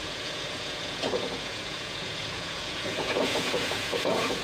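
Masala frying in a metal wok with a steady sizzle; from about three seconds in, a slotted metal spatula scrapes and stirs against the wok as gram flour is mixed into the masala.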